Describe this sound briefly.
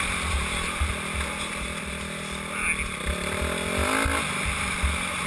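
Dirt bike engine running under a rider on a rough trail, the revs rising and falling with the throttle a few times, heard from a helmet-mounted camera. Gusty wind rumble on the microphone and a couple of sharp knocks from the bumpy ground come through with it.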